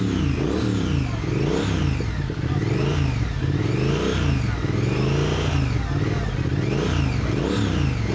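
Triumph motorcycle engine being revved in repeated throttle blips, the pitch rising and falling about once a second.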